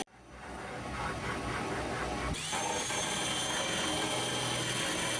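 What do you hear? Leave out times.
Cordless drill running against the metal of a car's rear window frame.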